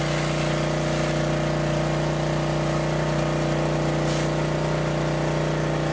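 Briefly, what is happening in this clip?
Karcher pressure washer's 9 hp Honda single-cylinder engine running steadily.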